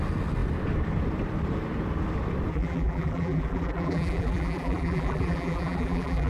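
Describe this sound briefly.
Wind buffeting the microphone of a camera on a moving bicycle, a steady rumble with road noise underneath.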